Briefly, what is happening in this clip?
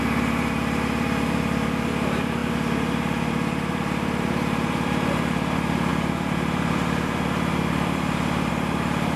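Cab of the ÖBB 1020 electric locomotive at a standstill: its machinery, the cooling blowers and transformer, hums steadily with several held tones.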